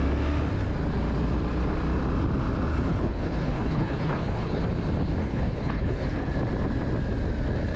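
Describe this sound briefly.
Yamaha Tracer 700's parallel-twin engine heard from the rider's seat, its pitch falling and rising again several times as the throttle is eased and opened, over steady wind and road noise.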